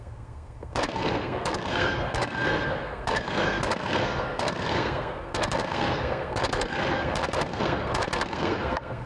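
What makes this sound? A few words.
rifle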